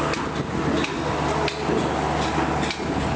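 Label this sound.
hammer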